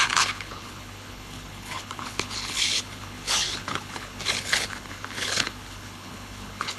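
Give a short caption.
Round cardboard box of foil-wrapped cheese wedges being torn open by its tear strip.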